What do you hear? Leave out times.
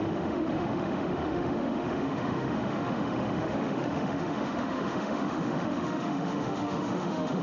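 Freight train of autorack cars rolling past: a loud, steady rumble of steel wheels on rail, with no breaks or sudden events.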